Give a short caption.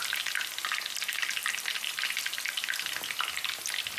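Pork leg deep-frying in hot oil for crispy pata: continuous sizzling and crackling.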